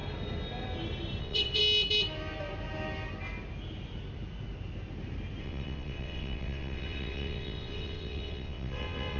Ghayt Al Adah, Abdeen, Al-Qahira, Ägypten - Kobri Al Azhar Traffic Jam
Recorded on may 1st 2012 about 1.30pm. Sitting in a cab within traffic jam. Honking, motorcycle driving between the cars, running engine of the cab. Zoom H4N internal mircrophones.